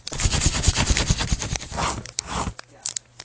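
Paper being crumpled and torn: a dense, rapid crackling for about two and a half seconds, with two short swishes near its end, then a few scattered crackles.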